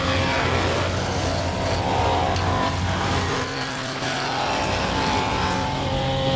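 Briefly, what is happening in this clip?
Electric wood jointer running without cutting, a steady motor and cutterhead hum.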